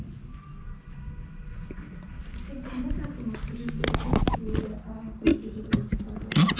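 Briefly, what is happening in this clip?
Low, indistinct voices in a small room.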